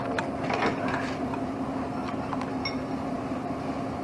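A few light metallic clicks and clinks in the first second or so, from a wrench working the lock nut on a Camso X4S track's angle-of-attack adjustment rod, over a steady low hum.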